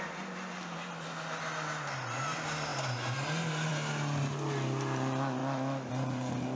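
Renault Clio rally car's engine at high revs as it comes through a bend and accelerates past. The engine note dips briefly about two to three seconds in, then climbs and holds, louder.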